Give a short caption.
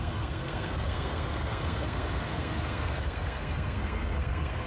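Steady, loud rushing noise of a stream pouring over a small weir, with a deep rumble underneath.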